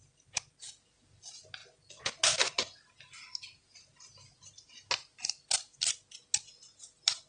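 Thin warqa pastry sheets crinkling faintly as they are handled and smoothed by hand: scattered sharp crackles, with a cluster about two and a half seconds in and several more over the last three seconds.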